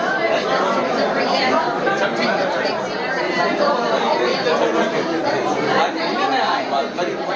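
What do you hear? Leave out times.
A woman talking to reporters at close range, over the chatter of a crowd in a large hall.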